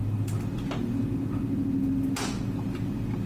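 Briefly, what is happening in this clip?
Graphics card being pushed into a PCI Express slot.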